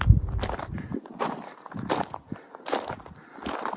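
Footsteps on loose rocky gravel: a slow, uneven run of separate steps, roughly one a second.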